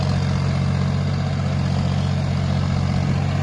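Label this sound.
tractor engine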